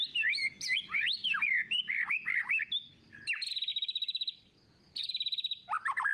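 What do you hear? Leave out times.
White-rumped shama (murai batu) singing loudly. It gives long, rapid trills again and again, several ending in a quick falling note.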